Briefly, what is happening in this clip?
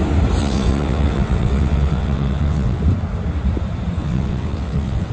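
Departing Capitol Corridor passenger train, its bilevel California Car coaches rolling past on the rails with a steady low hum.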